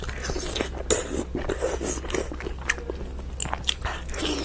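A person biting and chewing food close to the microphone: many short, wet mouth clicks and smacks.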